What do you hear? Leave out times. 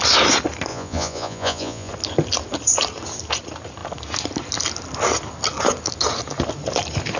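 Close-miked eating by hand: wet chewing and lip-smacking of mouthfuls of curried chicken and egg.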